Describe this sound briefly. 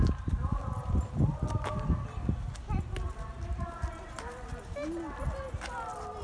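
People's voices talking and calling in short phrases outdoors.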